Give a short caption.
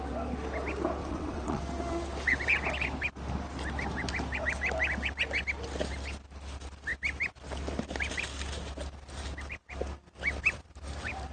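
A flock of domestic goslings peeping: short, high, thin calls, often in quick runs of several, coming on and off throughout.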